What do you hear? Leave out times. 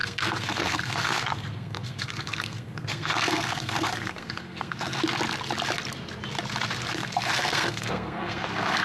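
Sand-cement lumps crumbled by hand into a bucket of water: gritty crumbling with grains and small pieces pouring and splashing into the water. It comes in repeated handfuls, with brief pauses between them.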